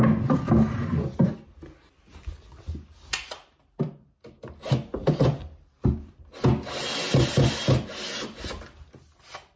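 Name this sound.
cordless drill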